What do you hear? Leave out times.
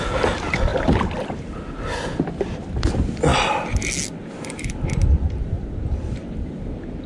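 Fishing reel's drag buzzing in several bursts as a big giant herring takes line, over a heavy low rumble of kayak and water noise.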